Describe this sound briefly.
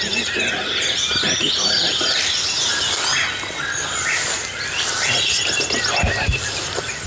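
Wild turkey toms gobbling amid songbirds calling.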